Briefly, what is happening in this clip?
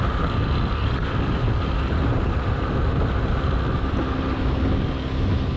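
Moped engine running at road speed, with wind on the microphone.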